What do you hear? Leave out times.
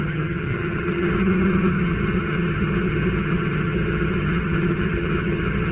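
Sportsman race car's engine running hard at racing speed, heard from inside the cockpit.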